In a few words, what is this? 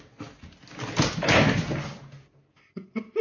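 kitchen bin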